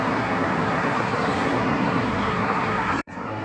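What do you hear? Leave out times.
A run of short roadside clips of cars passing and accelerating away, joined by abrupt cuts. In some clips the engine note climbs in rising sweeps as the car speeds off, and in others a steady low engine drone and tyre noise go by.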